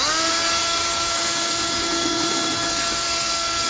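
Cordless drill spinning up with a quick rising whine and running steadily as it drills a roughly 6 mm hole in a UTV frame out to 8 mm, then stopping suddenly near the end.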